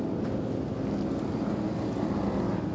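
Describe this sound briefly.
High-performance powerboats passing at speed one after another, their engines droning.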